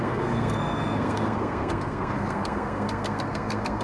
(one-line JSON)
{"title": "Prague, traffic light by sound", "date": "2010-11-10 13:47:00", "description": "What if a blind person wanted to cross the tram tracks behind Prague Castle? Fortunately, a sound device is giving a signal whether the light is green or red. Unfortunately, they are just as arbitrary as the colours, so which is which?", "latitude": "50.09", "longitude": "14.40", "altitude": "259", "timezone": "Europe/Prague"}